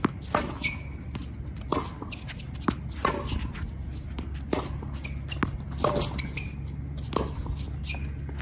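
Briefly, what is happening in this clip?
Tennis ball struck with a racket on forehand groundstrokes.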